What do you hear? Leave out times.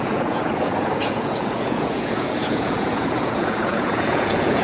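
City street traffic: a steady rumble of passing cars and other vehicles, swelling louder a few times as vehicles go by.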